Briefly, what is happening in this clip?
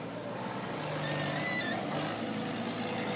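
Olive harvester's engine and machinery running steadily, its pitch shifting now and then.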